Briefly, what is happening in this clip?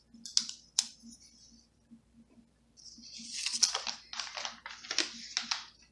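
Paper sticker sheet handled and worked at.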